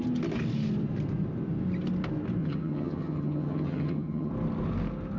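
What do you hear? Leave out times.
BMW G87 M2's twin-turbo straight-six heard from inside the cabin: off the throttle through a corner, lower and uneven with a few short sharp cracks.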